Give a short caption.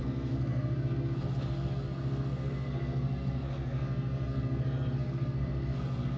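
Boat engine running steadily under way, a loud low drone with a fast, even pulse.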